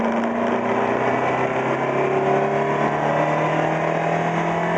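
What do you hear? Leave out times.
Car engine pulling under throttle over a heavy rush of wind and tyre noise.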